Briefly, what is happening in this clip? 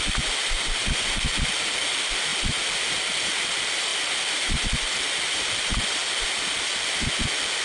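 Steady loud hiss from a small camera's microphone, with irregular short low thumps of wind buffeting it.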